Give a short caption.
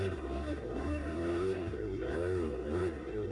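Dirt bike engine running under throttle.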